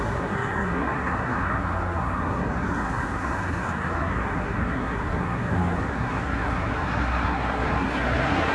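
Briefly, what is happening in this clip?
Lockheed C-130 Hercules military transport aircraft flying over.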